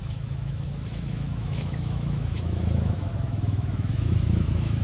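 A motor vehicle engine running with a steady low drone that grows louder about two seconds in, with faint high ticks scattered over it.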